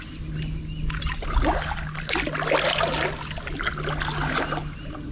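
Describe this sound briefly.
Kayak paddle strokes.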